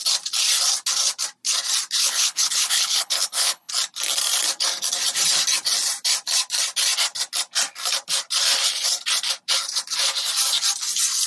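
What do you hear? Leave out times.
Turkish lira coins slid and scraped by hand across a wooden tabletop as they are sorted and counted, a dense run of rubbing and clinking.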